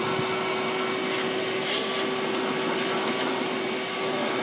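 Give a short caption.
Vacuum cleaner running steadily, a steady whooshing hum with a constant tone, its hose nozzle sucking soot out of a model steam locomotive's smoke box.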